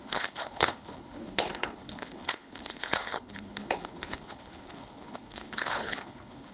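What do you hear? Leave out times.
Shells of grilled black tiger prawns cracking and tearing as they are peeled by hand: a dense, irregular run of sharp crackles and snaps.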